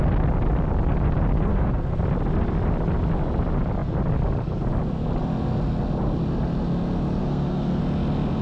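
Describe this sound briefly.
A vehicle engine droning steadily while on the move, over a continuous rushing noise.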